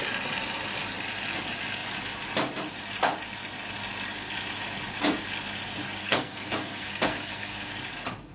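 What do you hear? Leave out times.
Hoover HTC247 top-loading washing machine early in a 60°C cottons wash.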